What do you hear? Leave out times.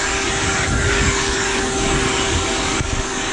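Vacuum cleaner motor running steadily while its hose and brush nozzle are drawn over a dog's coat.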